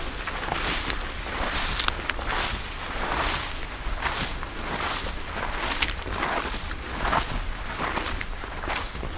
walk, Šturmovci, Slovenia - textures
walk through stiff and soft grasses